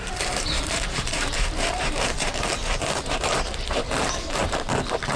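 A kitchen knife sawing back and forth through the hard crust of a large wood-oven-baked loaf of homemade bread on a wooden cutting board, in quick repeated strokes of about three a second.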